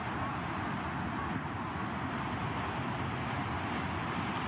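Floodwater rushing: a steady, even rushing noise.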